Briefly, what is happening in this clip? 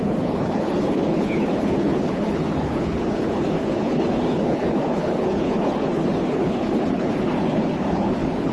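Wind blowing across an outdoor microphone: a steady rushing.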